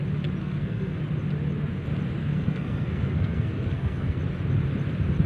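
A steady low engine drone from a motor vehicle, running evenly without clear rises or falls, over open-field ambience.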